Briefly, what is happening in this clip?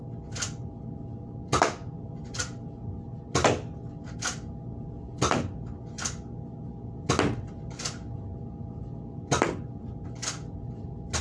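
A Nerf blaster being fired over and over at cardboard targets.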